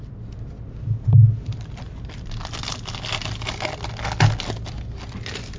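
A foil trading-card pack wrapper being torn open and crinkled by hand, crackling for about three seconds, after a sharp knock about a second in.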